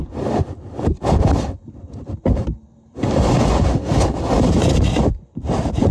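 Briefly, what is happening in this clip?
Homemade model elevator car riding its shaft with a phone inside, scraping and rattling in uneven stretches as it runs rough.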